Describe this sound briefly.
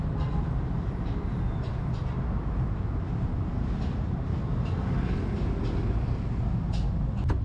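Cleaver chopping roast meat on a chopping board.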